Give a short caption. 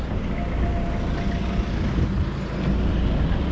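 City street traffic.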